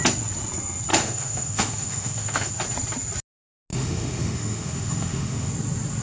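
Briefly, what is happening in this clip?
A steady low mechanical hum, like an idling engine.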